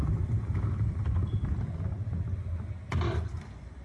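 Low rumble of a large SUV moving slowly, with one loud thud about three seconds in as a plastic wheelie bin is set down on paving.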